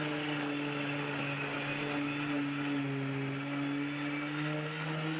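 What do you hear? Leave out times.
Cordless drill working screws in a plywood kayak deck, running in stop-start bursts with its motor speeding up and slowing down.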